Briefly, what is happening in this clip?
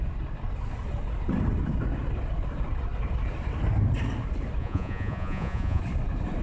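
Two cats in a standoff under a car, giving low growls and short yowls at each other over a steady low rumble.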